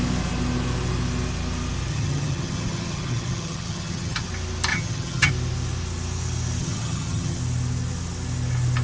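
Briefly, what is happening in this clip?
Lawn mower engine running steadily nearby.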